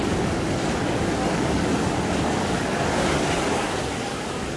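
Ocean surf breaking and washing up the sand, a steady rush of foaming water with a swell about three seconds in.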